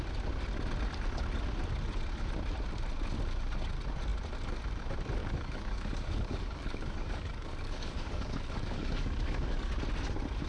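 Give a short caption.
Wind buffeting a small action-camera microphone: a loud, steady rumble with a fine crackle, and no engine note standing out.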